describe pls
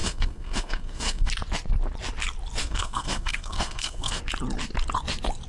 AMB celery-chewing-01
Chewing a celery stick at home during the pandemic.
chew, celery, eating, munching, bite, chewing, eat, food, foley